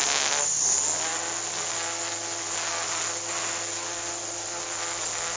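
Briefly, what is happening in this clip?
String trimmer engine running at high throttle, its line whipping and cutting overgrown grass along a sidewalk edge with a steady whine and hiss.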